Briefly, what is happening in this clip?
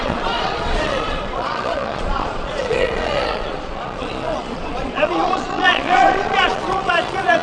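Indistinct chatter of several voices in a large hall.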